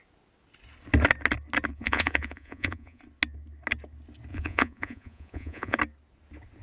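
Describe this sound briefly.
Handling noise on a body-worn action camera: rapid, irregular clicks and knocks over a low rumble.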